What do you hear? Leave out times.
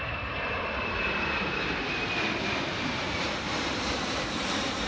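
Four-engine Boeing 747 jet climbing out after takeoff and passing overhead.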